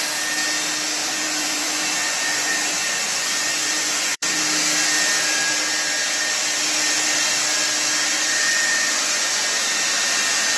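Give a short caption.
Corded electric ULV cold fogger running steadily, its motor and blower giving a loud, even whine and hiss as it sprays disinfectant mist.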